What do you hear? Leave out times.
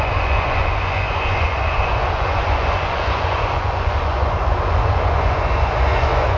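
U.S. Air Force C-17 Globemaster III's four turbofan engines at takeoff power during its takeoff roll.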